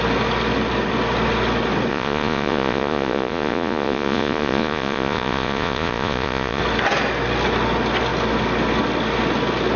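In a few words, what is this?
drilling rig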